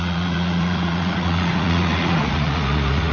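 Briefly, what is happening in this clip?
Kubota M6040SU tractor's four-cylinder diesel running steadily under load while pulling a rotavator through wet mud, growing louder as it comes closer.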